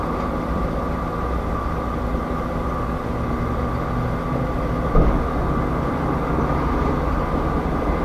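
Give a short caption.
Steady hum of a stationary car heard from inside its cabin, with a low rumble and a few fixed tones.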